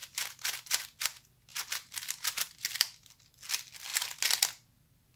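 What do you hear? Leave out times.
Stickerless 3x3 puzzle cube being turned quickly by hand.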